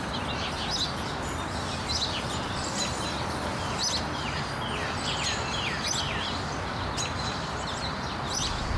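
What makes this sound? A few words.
birds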